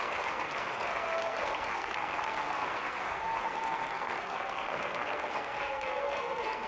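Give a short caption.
Audience applauding steadily, with a few voices heard faintly over the clapping.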